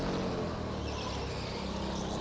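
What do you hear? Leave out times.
Go-kart engine running hard through a lap, its pitch dropping as it slows for corners and climbing again on the straights.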